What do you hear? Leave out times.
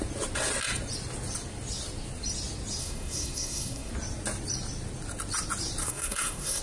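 Crisp crackling and snapping of raw bell peppers being prepared: the stem and seed core torn out by hand and the flesh cut with a knife on a plastic cutting board. It comes in several short bursts of clicks.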